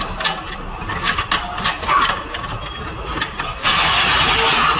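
Metal tools clinking and knocking in a series of sharp clicks, then, about four seconds in, a loud steady rushing hiss that runs for about a second and a half.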